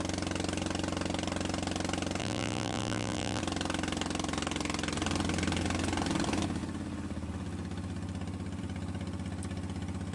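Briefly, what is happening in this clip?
A wooden boat's engine running steadily under way, over a hiss of wind and water.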